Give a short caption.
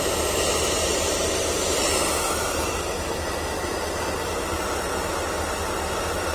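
Handheld electric hair dryer blowing steadily, drying a wet plush toy.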